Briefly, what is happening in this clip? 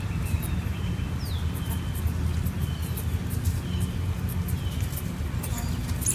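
Outdoor ambience.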